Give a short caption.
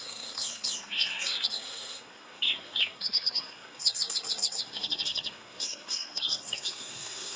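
Chestnut-capped blackbirds singing.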